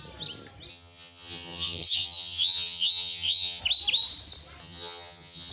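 Small birds chirping: many short, downward-sliding chirps that come thicker from about one and a half seconds in and run into a fast trill near the end.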